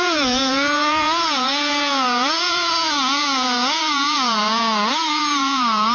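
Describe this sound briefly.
Two-stroke gasoline chainsaw cutting through a large tree trunk at full throttle during a felling cut. Its pitch sags and recovers as the chain bites into the wood.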